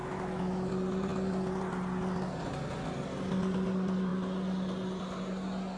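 Lawn mower engine running steadily at working speed, its steady tone dropping away for about a second around two and a half seconds in before picking up again.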